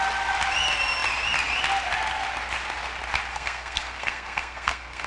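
Audience applauding, with a few drawn-out cheers over the first two seconds. The clapping then thins to scattered single claps near the end.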